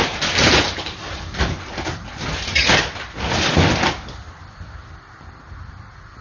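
Rustling handling noise close to the microphone: four or five swishes about a second apart that die away a little after four seconds in.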